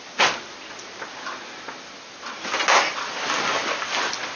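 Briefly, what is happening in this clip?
A few isolated sharp clicks and knocks over quiet room tone.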